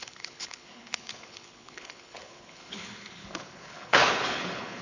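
Scattered light footsteps and small taps in a large hall, then about three-quarters of the way in a sudden loud rush of noise that dies away over about a second.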